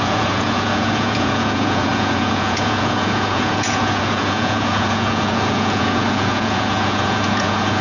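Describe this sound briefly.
Metal lathe running with a steady whine while a turning tool faces a small bronze part, the cut giving a rasping hiss.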